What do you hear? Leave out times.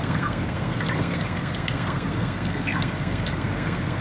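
Water dripping, trickling and splashing as a slab of raw pork is rubbed and lifted in an aluminium basin of water, in irregular clusters of small splashes and drips.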